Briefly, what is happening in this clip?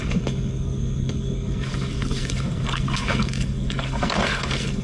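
Shallow seawater splashing and sloshing irregularly as a person wades and sweeps a long-handled scoop net through it, over a steady low hum.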